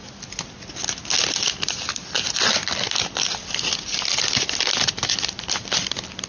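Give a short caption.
A paper NBA sticker pack being torn open and its wrapper crinkled, in a series of short tearing and rustling bursts.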